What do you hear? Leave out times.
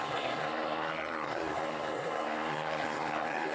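Single-engine light aircraft's piston engine and propeller droning as it flies in to land, the pitch sinking, rising and falling again.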